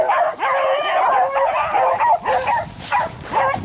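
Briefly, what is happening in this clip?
Pack of rabbit beagles baying together on a scent trail, several hound voices overlapping.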